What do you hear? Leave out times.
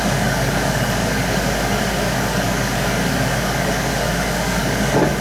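Keihan electric train running at speed, heard from inside the carriage as a steady rumble of wheels and running gear. One sharp knock comes late on.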